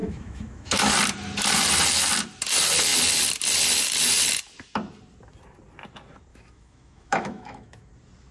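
Socket ratchet spinning out the center bolt of an MGB's canister-type oil filter, in four runs of clicking about a second each, followed by a single sharp click.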